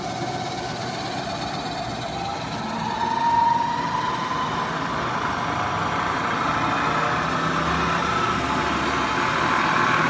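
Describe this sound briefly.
Acra vertical knee mill's 3-horsepower spindle motor and variable-speed head starting up and running. It climbs gradually in pitch and grows louder as the spindle speed is raised with the speed-change handwheel.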